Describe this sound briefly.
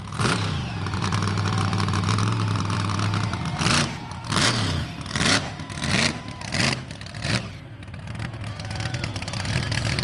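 Supercharged V8 in a Suzuki Mighty Boy doing a burnout.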